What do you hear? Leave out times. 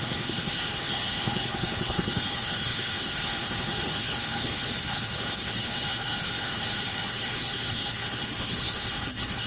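Cabin noise of a CH-47 Chinook twin-turbine, tandem-rotor helicopter in flight: a loud, steady drone with several steady high-pitched whines riding over it.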